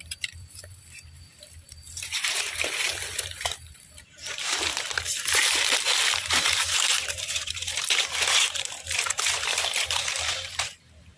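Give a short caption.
Dry fallen leaves crunching and rustling in irregular bursts as a gloved hand brushes aside the leaf litter on a dry forest floor.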